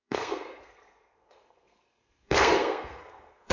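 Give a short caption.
Gunfire from a Rossi RS-22M .22 WMR (.22 Magnum) rifle.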